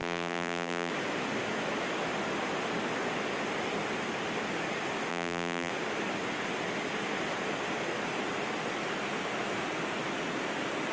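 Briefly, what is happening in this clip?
Dry Falls, a waterfall on the Cullasaja River, pouring over a rock ledge: a steady, loud, even rush of falling water.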